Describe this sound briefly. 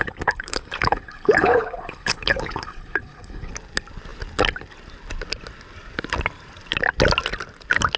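Ocean water sloshing and splashing close to the microphone at the waterline, gurgling while it dips under.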